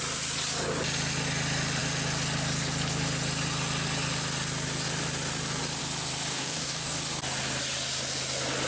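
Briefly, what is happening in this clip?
A dredge water-pump engine running steadily, with water hissing from a pressure nozzle and pouring from a pipe outlet into a gravel hole.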